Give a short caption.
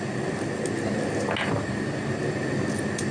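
Water-soaked raw almonds being squeezed out of their skins by hand.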